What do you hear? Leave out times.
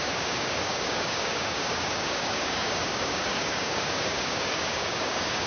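Steady rush of a waterfall's falling water.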